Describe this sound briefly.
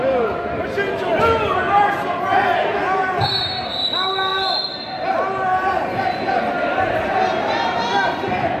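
Many voices of wrestling coaches and spectators shouting and calling out over one another, with occasional thuds.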